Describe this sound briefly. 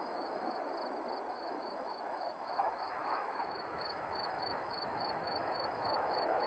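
Jet noise from a Blue Angels F/A-18 Hornet's twin turbofans heard from far off: a steady rushing that eases a little.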